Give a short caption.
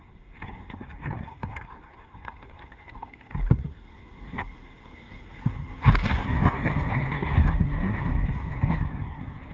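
Splashes and knocks of water against a whitewater kayak's bow and paddle strokes on a moving river.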